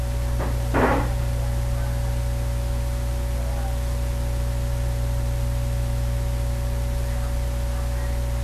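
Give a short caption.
Steady electrical mains hum in an empty room.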